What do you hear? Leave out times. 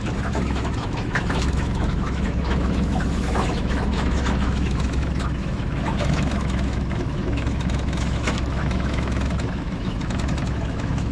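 A 25 hp Mercury four-stroke outboard motor running steadily, with a few short sharp knocks over the engine note.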